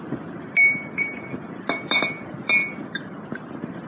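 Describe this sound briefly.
Hard bowl clinking: a dozen or so sharp clinks, several with a short ring, spaced irregularly.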